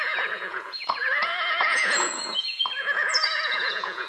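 Horse whinnying three times in a row, each a long, quavering call.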